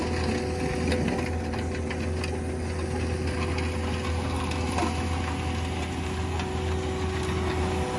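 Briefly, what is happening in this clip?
Skid-steer engine running steadily under load while a Cat SR318 snow blower attachment churns and throws snow.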